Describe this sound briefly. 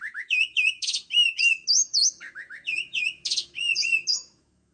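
Pied starling calling and singing close by. It starts with short repeated chirps.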